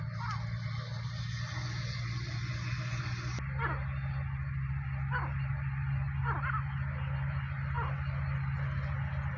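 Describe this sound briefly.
Wild partridge (teetar) calling.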